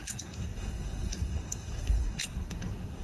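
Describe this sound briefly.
A few faint, sharp metal clicks as a steel joint bar and its small bolts are handled and fitted against the rail of a miniature railway track.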